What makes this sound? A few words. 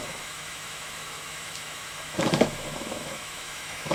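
robot motors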